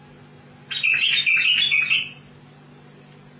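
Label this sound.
bulbul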